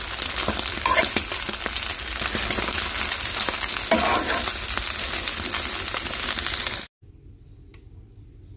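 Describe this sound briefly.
Eggs frying in hot oil in a nonstick frying pan.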